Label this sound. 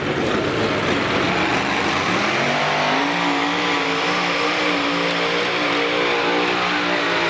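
engine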